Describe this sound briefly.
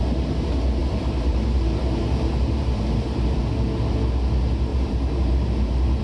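Tokyu 8500 series electric train running: a steady rumble of wheels on rail with several motor whines.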